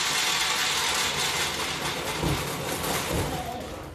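Dry Chex cereal squares pouring out of the bag into a metal pan: a dense rattling rush that starts loudly and tapers off, then a second loud pour begins near the end.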